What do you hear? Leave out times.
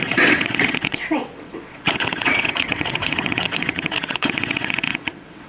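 A small wooden toy car built from magnetic Tegu blocks, handled and rolled on a wooden tabletop.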